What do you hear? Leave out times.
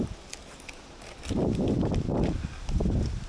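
A tree climber's close, irregular rushing sounds of effort: clothing and hands rubbing and scraping on rough maple bark.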